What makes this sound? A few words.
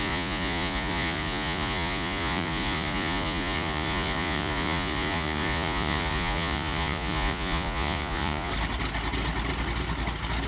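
radial engine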